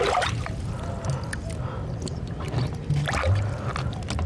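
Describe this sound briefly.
Shallow river water splashing and sloshing as a person wades through it.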